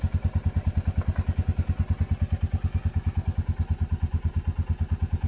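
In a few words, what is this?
motorcycle engine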